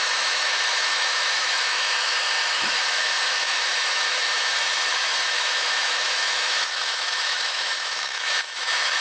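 2K aerosol spray paint can hissing steadily as it sprays, with a brief break near the end.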